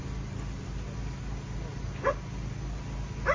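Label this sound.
dog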